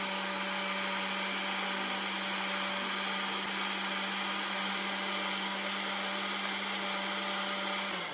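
Electric countertop blender running steadily, puréeing a thin chili-and-vinegar kimchi paste. About eight seconds in it is switched off, and the motor hum falls in pitch as it winds down.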